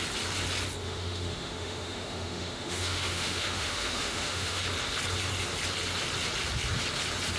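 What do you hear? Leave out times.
Garden hose spray nozzle jetting water against a pleated paper Intex pool filter cartridge.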